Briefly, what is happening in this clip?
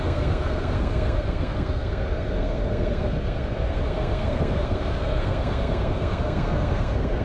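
Honda NC700X's parallel-twin engine running as the motorcycle rides along, with wind noise on the microphone.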